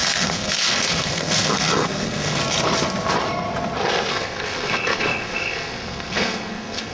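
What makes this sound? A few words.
tent fabric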